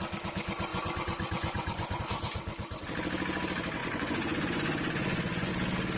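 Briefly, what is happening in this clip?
Royal Enfield 500cc single-cylinder motorcycle on a rough off-road track.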